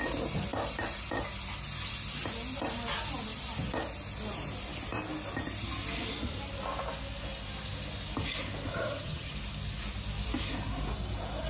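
Food sizzling as it fries, with sharp clicks and knocks of a cooking utensil every second or two.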